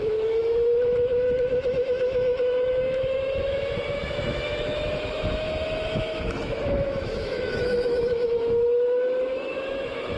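Go-kart running at speed, heard from on board: a steady motor whine that slowly rises and falls in pitch as the kart speeds up and slows through the corners, over a low noisy rumble.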